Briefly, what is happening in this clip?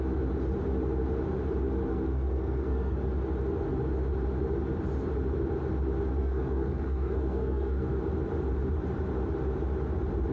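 A De Havilland Canada Dash 8-400's Pratt & Whitney PW150A turboprop engine and six-bladed propeller, heard from inside the cabin while taxiing. The drone is steady and unchanging, with a deep hum and a stack of steady propeller tones.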